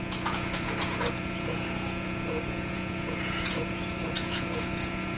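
Steady electrical hum, with faint light taps and clicks of a child's plastic Play-Doh tools against the tabletop in two short spells.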